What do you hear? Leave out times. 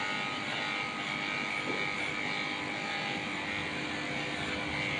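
Electric dog grooming clippers running with a steady buzzing hum as they shave through a Shih Tzu's matted coat.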